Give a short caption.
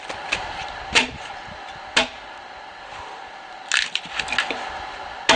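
Axe chopping into the side of a dead ash log being hewn.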